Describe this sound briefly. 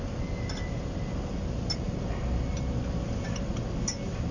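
Scattered light metallic clicks and clinks from the valve gear of a truck diesel engine, its rocker arms being handled by hand, over a steady low background rumble.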